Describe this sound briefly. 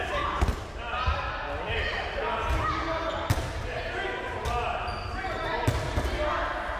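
Dodgeballs being thrown and bouncing on a wooden gym floor, many sharp hits scattered throughout, mixed with players' shouts and chatter echoing in a large gymnasium.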